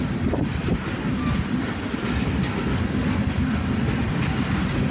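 Tank cars of a slow-moving freight oil train rolling past: a steady low rumble of steel wheels on rail, with a couple of sharp knocks about half a second and a second in.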